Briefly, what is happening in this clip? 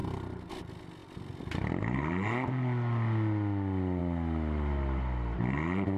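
Ford Fiesta ST's 1.5-litre three-cylinder engine free-revving through its twin exhaust tips at a standstill: repeated quick blips of the throttle, each rising sharply and falling back slowly.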